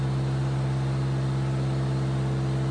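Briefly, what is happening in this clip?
PowerBoss Nautilus HD scrubber-sweeper's engine running steadily while its hydraulics raise the debris hopper.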